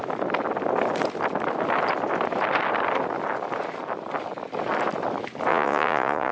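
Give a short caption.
Wind buffeting a handlebar-mounted camera's microphone as a mountain bike rolls along a dirt trail, with tyre crunch and frequent small rattling clicks from the bike.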